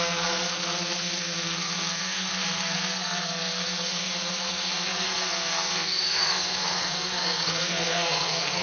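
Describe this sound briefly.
Hexacopter's six electric motors and propellers whirring steadily as it descends under automatic return-to-launch control, the pitch wavering as the controller trims the motors.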